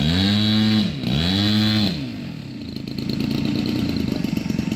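Engine of a large radio-controlled Extreme Flight Laser aerobatic plane, revved up and down three times in quick blips, then dropping to a steady idle about two seconds in.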